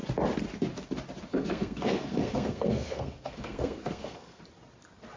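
Small pig grunting in a run of short, irregular grunts, the loudest about half a second in, tapering off near the end.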